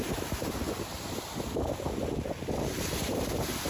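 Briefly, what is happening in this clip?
Sea surf breaking and washing over a pebble beach, surging in waves, with wind buffeting the microphone.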